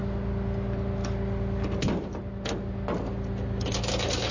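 Rollback tow truck's engine and bed hydraulics running, a steady hum, while a car is moved on the tilted bed. A sharp metal clank comes about two seconds in and another about a second later, then metallic rattling near the end.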